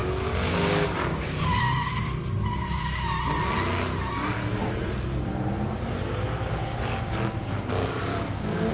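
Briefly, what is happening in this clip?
A drift car's engine revs hard in rising and falling pulls while its rear tyres squeal and screech as it slides sideways.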